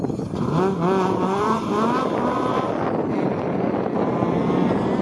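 Ford Escort Mk2 rally car accelerating hard out of a bend, its engine note rising three times in quick succession, dropping briefly at each upshift, then running on more steadily as the car pulls away.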